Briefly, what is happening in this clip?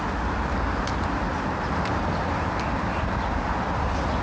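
Steady outdoor background noise with a low rumble and a few faint, sharp ticks scattered through it.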